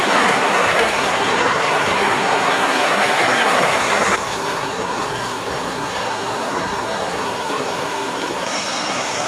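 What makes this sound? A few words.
stream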